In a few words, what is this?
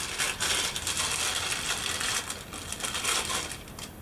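plastic bag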